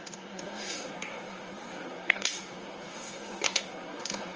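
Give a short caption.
Scattered light clicks and rustles of a steel tape measure and cordless drill being handled against a plastic mower dash, over a steady low hum.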